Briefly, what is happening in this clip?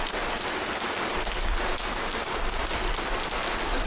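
Heavy rain falling on a street, a steady hiss dense with sharp ticks of individual drops.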